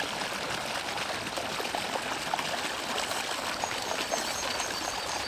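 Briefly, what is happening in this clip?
Steady trickling and splashing of running water, with a constant level throughout.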